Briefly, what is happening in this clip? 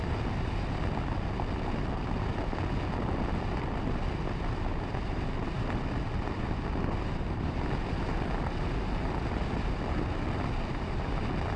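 Steady wind rush over the microphone with engine and road noise from a KTM 390 Adventure motorcycle being ridden at speed.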